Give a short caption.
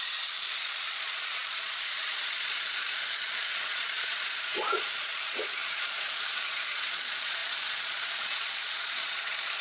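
Raw chicken breast sizzling loudly as it fries in a hot cast-iron skillet over a wood campfire.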